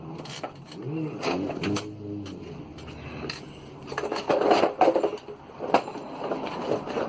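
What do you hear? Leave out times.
Drift trike rolling over tarmac and a concrete garage floor, its frame and wheels giving off many short knocks and rattles as it is moved into place.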